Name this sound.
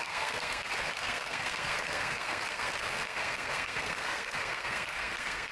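applause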